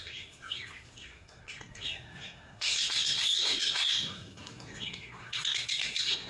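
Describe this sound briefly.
Cockatiel chirping: scattered short calls.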